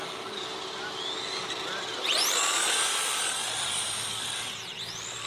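Remote-control car's electric motor whining as it speeds off. The high whine rises sharply about two seconds in and holds high. It dips sharply around four and a half seconds in and climbs back up.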